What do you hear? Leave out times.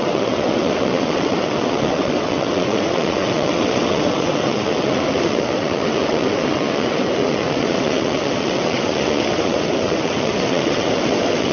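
Floodwater flowing with a steady, even rush.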